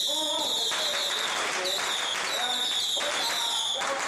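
A ground fountain firework spraying sparks with a loud, high whistle that starts suddenly and keeps going in long stretches with short breaks, each stretch sliding slightly down in pitch. Firecracker crackle runs underneath.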